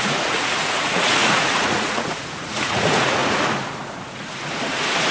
Sobieszewo, Fale - Sea waves on beach
Gdańsk, Poland, 31 August 2012, ~18:00